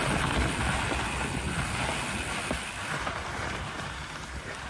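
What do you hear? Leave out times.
Mountain bike rolling down a rough dirt trail.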